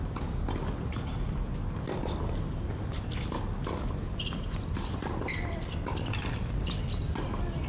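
Tennis rally: the ball is struck by rackets and bounces on the hard court, a string of sharp pops. The two loudest hits come about three seconds apart, over a steady outdoor background hum.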